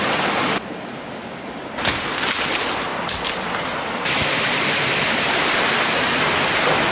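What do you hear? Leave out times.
Rushing water of a rocky forest stream, its level jumping up and down abruptly several times as the shots change.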